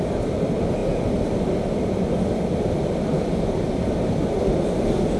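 Suburban electric train in motion, heard from inside the carriage: a steady, even rumble of the wheels and running gear.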